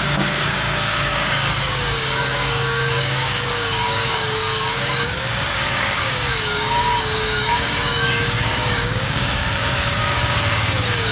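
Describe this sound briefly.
Electric angle grinder with a red abrasive disc grinding the bead edge of an aluminium scooter rim, smoothing metal pitted by tyre sealant so the new tyre will seal. The motor's hum drops in pitch each time the disc is pressed into the rim and rises again as it eases off, repeatedly, over a steady scraping hiss.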